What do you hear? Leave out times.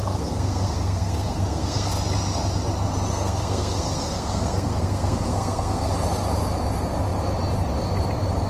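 Boeing 737-800 jet engines running during landing.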